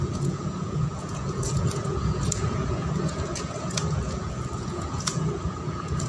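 Cellophane wrapper on a cigarette pack crinkling and clicking in scattered small bursts as fingernails pick at it, hunting for the tear strip, over a faint steady hum.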